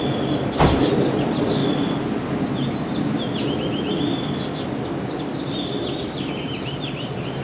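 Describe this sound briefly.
Goldfinches calling.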